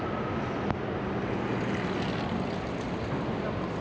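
Steady city street traffic noise, with a single click about a second in.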